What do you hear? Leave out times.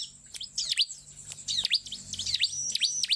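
Bar-winged prinia (ciblek) calling: rapid runs of short, sharp, high chirps, each sweeping downward, with brief pauses between runs.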